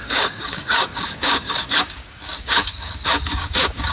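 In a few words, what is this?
hand saw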